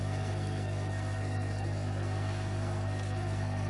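Hot-air rework station blowing on a surface-mount chip to desolder it from a power-supply board: a steady hum with an even airy hiss.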